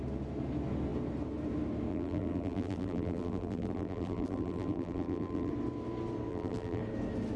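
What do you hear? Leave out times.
Scania OmniCity city bus heard from inside the cabin while under way: a steady engine and drivetrain drone with a whine that rises in pitch as the bus picks up speed.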